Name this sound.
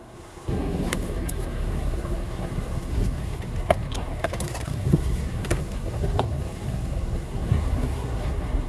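wind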